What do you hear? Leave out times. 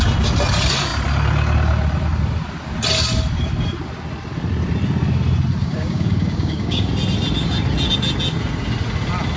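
Roadside traffic.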